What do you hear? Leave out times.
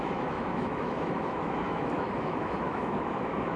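Running noise of a JR 221 series electric multiple unit, heard inside the motor car KuMoHa 221-70. It is a steady, even rumble and hiss of wheels on rail and the car underway, with no change in level.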